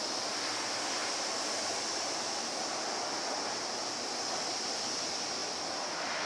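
Steady rushing machine noise with a constant high whine, from a CNC router and its equipment running while the machine stands still.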